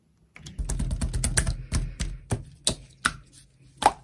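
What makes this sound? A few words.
slime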